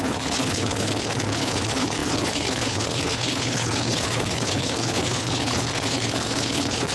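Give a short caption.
Drag-race car engines running loudly at the starting line.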